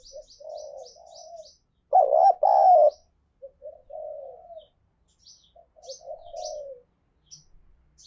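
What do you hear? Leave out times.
Spotted dove cooing.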